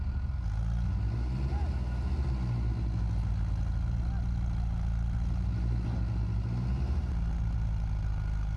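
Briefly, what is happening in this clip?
Diesel tractor engines running steadily under load while a tractor and its paddy-laden trolley are pulled out of deep mud.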